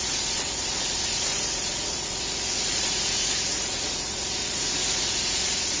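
Compressed-air paint spray gun hissing steadily, with a steady low hum underneath.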